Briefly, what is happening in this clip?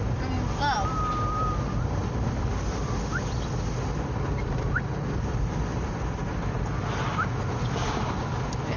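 Steady low rumble of a car driving, heard from inside the cabin, with scattered brief high chirps.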